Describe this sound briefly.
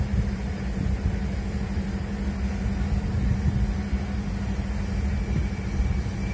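Railway station ambience: a steady low hum and rumble.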